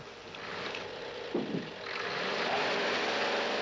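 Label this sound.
footsteps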